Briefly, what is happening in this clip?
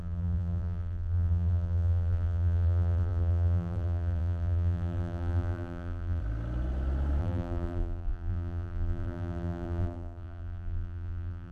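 Off-road 4x4's engine revved again and again under load, each rev rising in pitch. There are two clusters of revs, with quieter running between them.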